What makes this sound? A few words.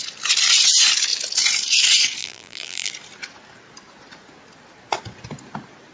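plastic wrap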